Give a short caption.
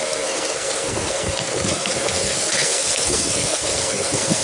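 Salmon steaks sizzling on hot grill grates over open flame, with a steady hum underneath.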